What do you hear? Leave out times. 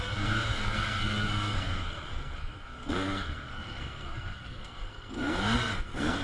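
Dirt bike engine heard from an on-board camera, revving up and down as it rides a small track.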